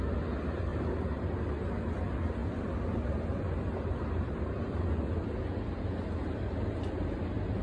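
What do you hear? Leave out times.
Union Pacific freight train rolling past with a steady low rumble of its freight cars, mixed with cars driving by on the road in front.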